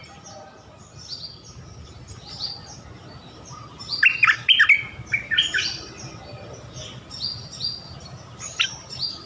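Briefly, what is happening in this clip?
Caged decoy bulbul singing loud short bursts of rapid notes several times, with many fainter high chirps between them.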